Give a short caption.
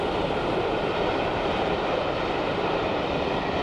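Steam-hauled train's passenger coaches rolling past on the rails, a steady running noise with rhythmic wheel clatter.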